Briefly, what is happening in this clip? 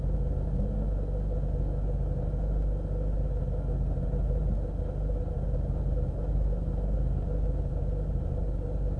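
Lada race car's 1.6-litre four-cylinder engine idling steadily in neutral, heard from inside the cockpit.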